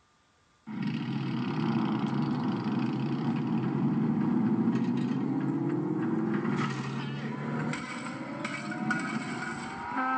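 Soundtrack of a VHS film opening played through a TV: after a silent logo, a loud, steady rushing noise starts suddenly about a second in and runs on with slowly rising tones.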